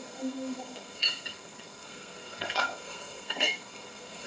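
Squares of chocolate set down one by one on a ceramic plate: four light clicks, each with a brief ring from the plate.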